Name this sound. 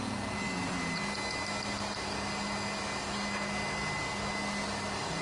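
machine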